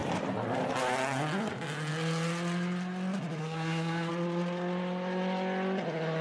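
Race car passing close with a rush of engine and tyre noise, then accelerating hard away up the road. Its engine note climbs steadily, broken by two gear changes about three and five and a half seconds in.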